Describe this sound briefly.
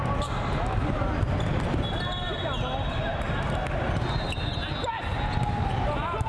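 Din of a large hall full of volleyball games: many overlapping voices of players and spectators, with sharp knocks of volleyballs being hit and bouncing scattered throughout. Referees' whistles from the surrounding courts blow several times, each a held high tone.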